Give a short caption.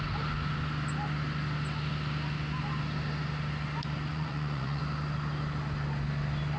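Distant JCB Fastrac tractor's diesel engine running with a steady hum as it tows a slurry tanker across the field.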